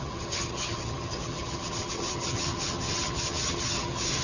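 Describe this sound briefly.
Pencil drawing on paper.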